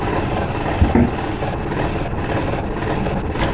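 Handling noise of electrical wires being twisted together by hand over a plastic junction box, with one sharp knock about half a second in, over a steady low background rumble.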